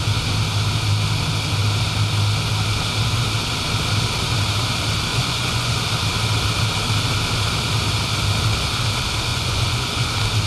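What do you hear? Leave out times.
A car driving at a steady speed: an even low drone with a constant hiss of tyre and road noise over it.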